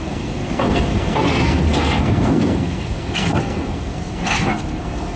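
Heavy truck moving slowly onto a ferry's loading ramp: a low engine rumble with a series of clunks and knocks about a second apart.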